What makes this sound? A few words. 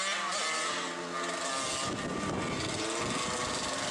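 moped engine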